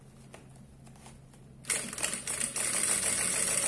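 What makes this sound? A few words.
sewing machine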